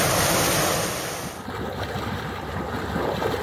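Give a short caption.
Wind buffeting the microphone over rushing water, as from a moving boat.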